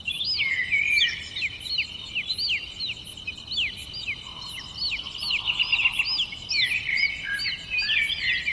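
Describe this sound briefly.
Nature ambience of insects and birds.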